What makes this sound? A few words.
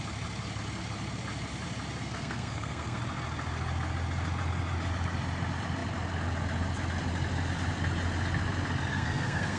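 truck engine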